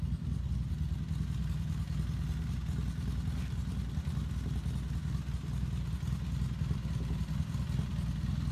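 A vehicle engine idling steadily, low and even.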